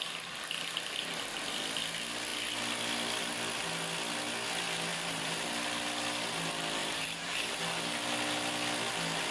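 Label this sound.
hammer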